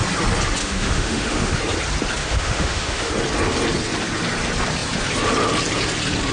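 Steady rushing, crackling noise on a small action camera's microphone as it is carried along outdoors: wind and rubbing on the camera, with a few low thumps.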